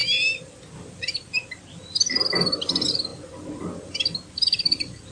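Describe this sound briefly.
Caged red-fronted serins singing: quick bursts of high chirps and short twittering trills, one after another.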